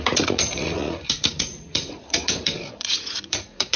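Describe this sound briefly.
Two Beyblade Burst spinning tops, Glyph Dragon against Rock Dragon, spinning in a plastic Beystadium and knocking into each other with quick, irregular clacks.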